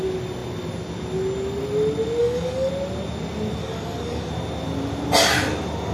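Astra Imperio Metropolitan tram heard from inside the passenger cabin while running: a steady low rumble of the wheels on the track under the whine of the electric traction drive, which dips and then climbs in pitch. A short, sharp noise cuts through about five seconds in.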